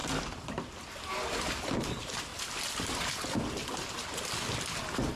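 A hooked fish thrashing at the surface beside a kayak, water splashing irregularly with a few louder splashes.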